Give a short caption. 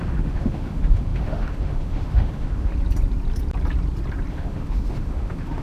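Steady low rumble of a small fishing boat trolling: water and wind noise with a faint, steady motor hum underneath, and a few light clicks.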